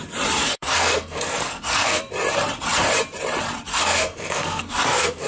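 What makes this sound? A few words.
saw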